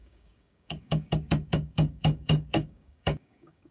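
A quick, even run of nine sharp metallic clicks, about four or five a second, then one more after a short pause. Each click rings briefly, as from steel vise parts being handled.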